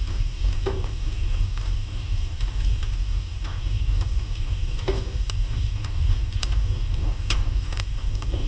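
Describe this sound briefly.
Wood fire crackling in an open fireplace: irregular sharp pops and snaps over a steady low rumble and hiss.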